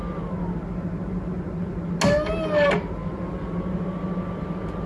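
The automatic turntable of a Solutionix C500 3D scanner turns with a faint motor whine that winds down as it stops. A louder buzzing tone of under a second, with a click at each end, comes between turns, and the turntable whine starts again, all over a low steady hum.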